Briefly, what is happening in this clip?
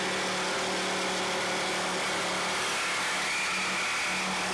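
Makita DJR187 18 V brushless cordless reciprocating saw cutting through a 2 mm-wall steel rectangular tube with a metal-cutting blade: a steady motor hum with a rasping grind of blade on steel.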